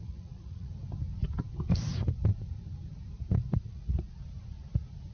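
Outdoor ambience: a low, uneven rumble of wind on the microphone, with scattered soft knocks and one brief hiss about two seconds in.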